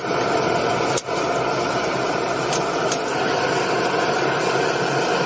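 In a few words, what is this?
machinery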